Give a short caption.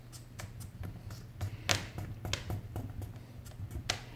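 Small hand tools clicking and tapping against the metal frame and internal parts of an opened iPhone 8 Plus during disassembly.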